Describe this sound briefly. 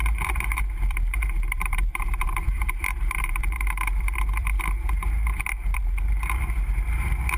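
Can-Am ATV engine running steadily as the quad rides along a rough dirt trail, with a low drone and frequent short knocks and rattles from the bumps.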